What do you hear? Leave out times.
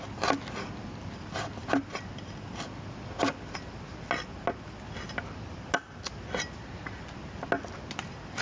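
Meat cleaver chopping on a wooden board.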